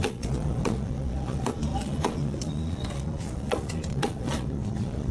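A metal serving scoop knocks and clinks against the steel platter and plate as rice pulao is dished out: about seven sharp knocks at uneven intervals over a steady low background hum.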